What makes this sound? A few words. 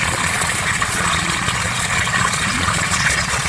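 flowing water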